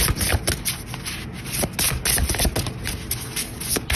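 A deck of large oracle cards being shuffled by hand, overhand: quick irregular clicks and rustles of cards slapping together, easing off for about a second before picking up again.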